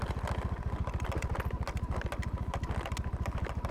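Motor scooter engine idling with a steady, rapid putter, with sharp clicks and taps scattered over it.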